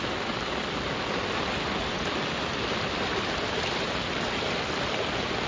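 Steady rain, an even hiss with no distinct drops or other sounds, broken by a brief dropout to silence near the end.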